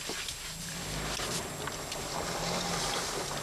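Car engine and cabin noise heard from inside a car moving slowly through snow: a steady low hum, with scattered short clicks.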